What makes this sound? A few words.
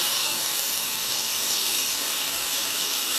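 table saw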